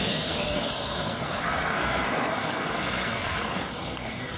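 FMS Super Scorpion's 90mm electric ducted fan whining at full throttle on the takeoff run and climb-out. The high whine rises in pitch over the first couple of seconds as the fan spools up, then holds steady.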